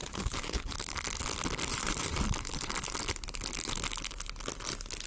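Clear plastic overwrap of an Extra gum multipack crinkling as it is handled, a dense run of sharp crackles that thins out near the end.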